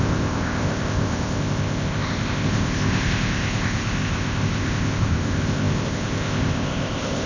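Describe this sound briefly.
Heavy surf.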